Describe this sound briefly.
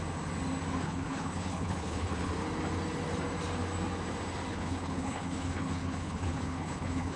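Heavy diesel excavator engine running steadily under load.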